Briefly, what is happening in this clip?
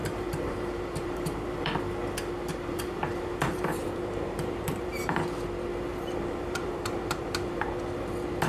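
Scattered light metallic taps and clinks, about a dozen spread irregularly, from a hammer and tongs on an anvil as a thin hot mild-steel tip is scrolled into a curl.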